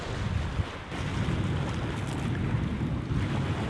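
Wind buffeting the microphone in a low, gusty rumble, over small lake waves washing onto a pebble shore.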